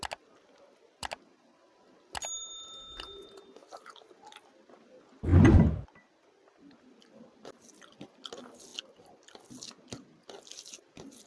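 Wet squishing and crackling of a hand mixing rice with curry gravy and eating it, growing busier in the second half. A bright bell-like chime rings about two seconds in, and a loud low thump comes a little past halfway.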